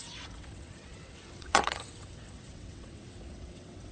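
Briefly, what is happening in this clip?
Snail shells dropping into a plastic basin and clicking against the shells already in it.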